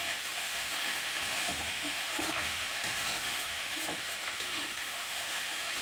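Chopped okra frying in oil in a kadhai with a steady sizzle while a metal spatula stirs it, scraping against the pan with several louder scrapes and knocks, the loudest about two and a half seconds in.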